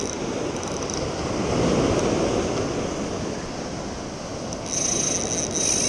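Sea surf washing against the rocks, with wind on the microphone. A high whir from a small spinning reel, a Shimano Sahara 1000, comes and goes, briefly near the start and again from about halfway through, while a hooked bluefish is fought on light rock-fishing tackle.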